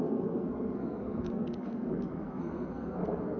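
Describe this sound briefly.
Boeing 747-400 airliner on short final and flaring for landing: the steady rumble of its four General Electric CF6-80C2 turbofans at approach power.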